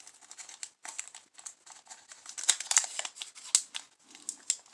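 A Pokémon XY Roaring Skies booster pack's foil wrapper being crinkled and torn open by hand: a run of irregular, sharp crackles, busiest midway.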